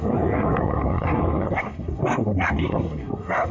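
Dogs barking: about four short, high barks in the second half, over a steady rush of background noise.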